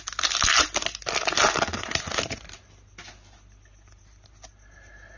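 Shiny trading card pack wrapper being torn open and crinkled, a dense crackle lasting about three seconds.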